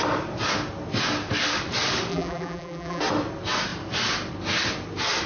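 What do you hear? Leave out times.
Hands kneading stiff shortcrust pastry dough on a table.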